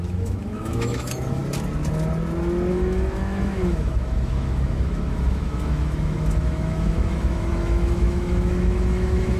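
1994 Honda Prelude's 2.2-litre non-VTEC four-cylinder engine at full throttle from a standstill in a 0-60 mph run, heard from inside the cabin. The revs climb steadily, the automatic gearbox upshifts once about three and a half seconds in with a drop in pitch, and the revs then climb again more slowly.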